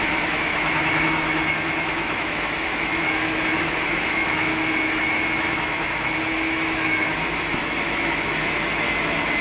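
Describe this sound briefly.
Electric diamond core drill on a rig stand running steadily under load as its core barrel cuts into concrete.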